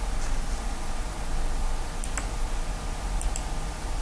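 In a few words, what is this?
computer mouse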